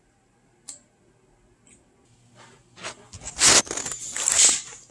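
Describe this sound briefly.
Handling noise from the recording phone as it is moved.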